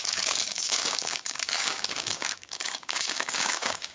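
Plastic wrapper of an NBA Hoops jumbo pack of trading cards crinkling and crackling as it is opened and pulled off the stack of cards; the dense crackle dies away near the end.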